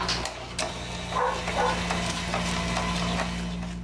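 Steady low electrical hum under scattered light clicks and handling knocks from packing work.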